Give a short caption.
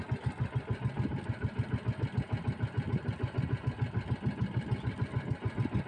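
Outrigger banca's engine running steadily at low throttle: an even, rapid chugging pulse that neither speeds up nor slows down.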